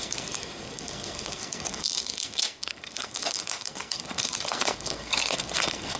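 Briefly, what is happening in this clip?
Wax-paper trading card pack wrapper being torn open and crumpled by hand, crackling in irregular bursts.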